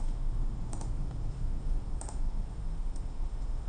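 About four faint, sharp computer mouse clicks, spaced about a second apart.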